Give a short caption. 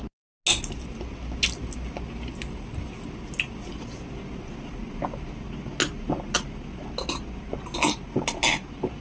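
Close-miked eating sounds of a person eating amala and okra soup with her fingers: chewing and scattered short mouth clicks.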